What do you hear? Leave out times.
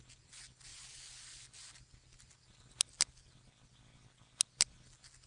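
Computer mouse buttons clicking at irregular intervals, singly and in quick pairs like double-clicks.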